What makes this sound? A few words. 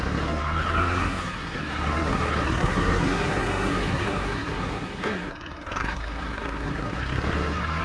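soundtrack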